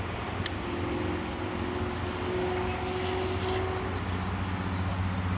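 A steady low engine drone with a faint humming tone through the middle, a single click about half a second in, and a short high chirp near the end.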